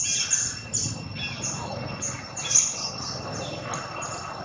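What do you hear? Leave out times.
Birds chirping in short, repeated high calls over steady, high-pitched insect tones that hold throughout.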